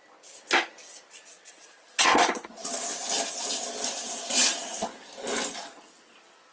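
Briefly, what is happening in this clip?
Cleaning a small electric kitchen appliance's base and cord at a stainless steel sink: irregular clatter, clicks and knocks of the parts being handled, with stretches of cloth scrubbing.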